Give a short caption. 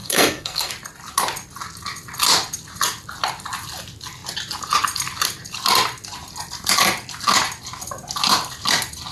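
German Shepherd puppy eating raw meat out of a metal pan: wet chewing and licking with irregular sharp clicks and knocks of teeth and tongue against the pan.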